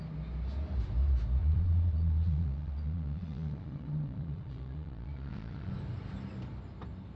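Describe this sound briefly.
Road traffic heard from inside a car cabin: a steady low engine and road rumble.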